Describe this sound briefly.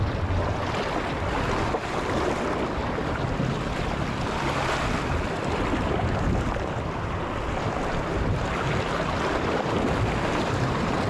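Sea waves washing and splashing against a rocky shoreline, swelling now and then as a wave breaks, with wind buffeting the microphone.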